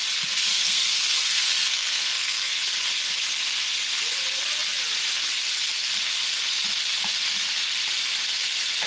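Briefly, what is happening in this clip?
Food frying in hot oil in a pan: a steady sizzle that holds unbroken, with a few faint clicks.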